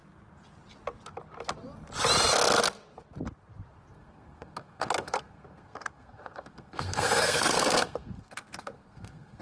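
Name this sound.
cordless drill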